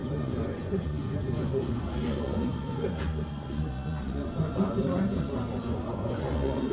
Oststadt, Hannover, Deutschland - ramberg-eck
ramberg-eck, seumestr. 5, 30161 hannover
Hannover, Germany, 6 March 2015, 22:15